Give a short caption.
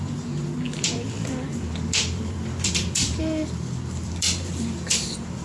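A series of about eight sharp, irregular clicks over a steady low background hum.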